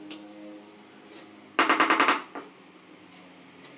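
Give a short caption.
Rubber mallet tapping a ceramic floor tile in quick runs to bed it into the mortar.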